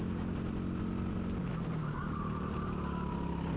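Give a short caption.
Go-kart engine running steadily under load, with a thin high whine above it.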